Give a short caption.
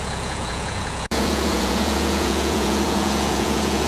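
Mack truck's diesel engine being started: a few knocks.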